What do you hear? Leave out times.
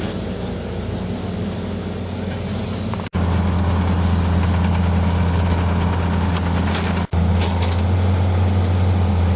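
Diesel engines of construction equipment running steadily: a wheel loader.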